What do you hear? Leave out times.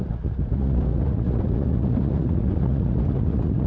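Wind buffeting a windshield-mounted camera's microphone as an off-road vehicle drives a sandy dirt track, with the vehicle's running noise beneath.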